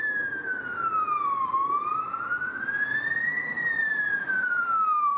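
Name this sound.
siren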